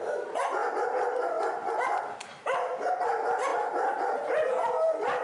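Many dogs in boarding kennels barking and yipping at once in a continuous, overlapping din. It dips briefly a little before halfway and then comes back at full strength.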